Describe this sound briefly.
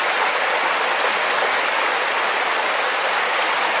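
Shallow creek running over a bed of stones and pebbles: a steady rushing trickle.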